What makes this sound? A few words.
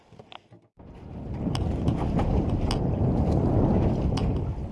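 wind and water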